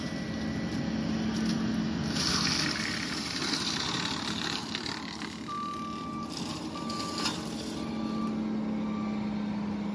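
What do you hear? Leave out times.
John Deere 333G compact track loader's diesel engine running steadily at working speed, driving an MH60C mulching head.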